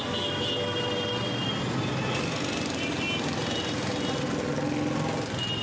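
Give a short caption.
Road traffic running steadily, with vehicle horns honking several times.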